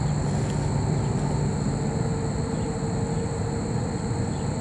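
A steady machine-like rumble and hum with constant high-pitched insect trilling, and a few faint ticks.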